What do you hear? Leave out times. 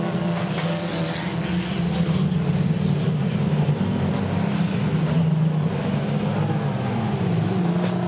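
A pack of speedway stockcars on a dirt oval, many engines running together and revving up and down as the rolling start gets away and the field races into the turn.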